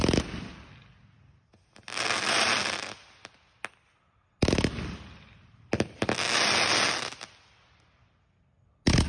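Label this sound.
fireworks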